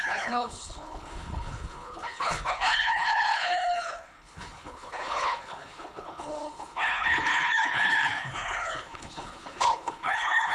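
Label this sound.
rooster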